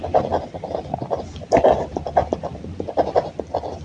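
A ballpoint pen writing on ruled notebook paper: faint, irregular scratching of the pen strokes as words are handwritten.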